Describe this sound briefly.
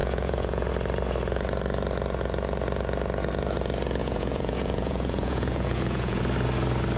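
An engine running steadily at one speed.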